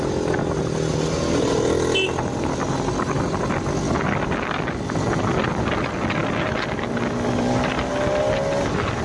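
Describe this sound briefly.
Motorcycle engine running under way, its pitch climbing again and again as it accelerates through the gears.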